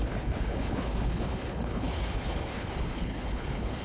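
Steel wheels of a SEPTA Regional Rail electric train squealing on the rails over a steady low rumble of the passing cars. A very high-pitched squeal in the first couple of seconds gives way to a lower, steadier squeal about two seconds in.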